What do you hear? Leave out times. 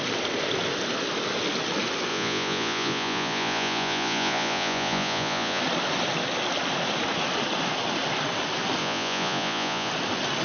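Shallow stream running over rocks.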